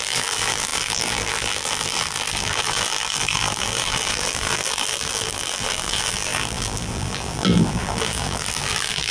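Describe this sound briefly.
Plastic wrappers of Indomie instant-noodle packets crinkling and rustling as they are handled and opened, in irregular fits.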